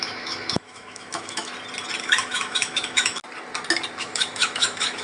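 A metal spoon beating raw eggs in a ceramic bowl: rapid, repeated clinks and scrapes of the spoon against the bowl, starting about half a second in.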